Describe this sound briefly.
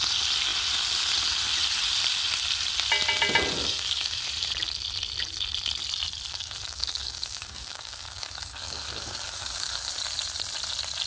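Sausages, bacon and diced potatoes sizzling in hot fat in a cast iron skillet, with stirring.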